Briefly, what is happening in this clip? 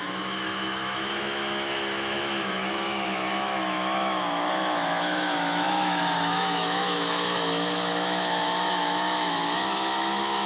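Two-wheel-drive pulling vehicle's engine at full throttle, dragging a weight-transfer sled down the track. The pitch climbs at the launch.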